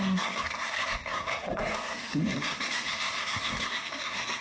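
Wire whisk beating pancake batter in a metal pot, the wires scraping and rasping against the pot in quick, even strokes.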